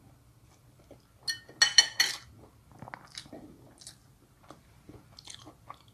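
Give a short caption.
A man chewing and biting a meal of omelette, grilled pork salad and rice with fresh greens, with crunches and many short clicks of a spoon and fork on plates.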